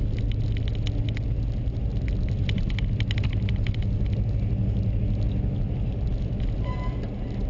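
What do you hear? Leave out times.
A car driving, heard from inside the cabin: a steady low engine and road hum, with frequent small knocks and rattles.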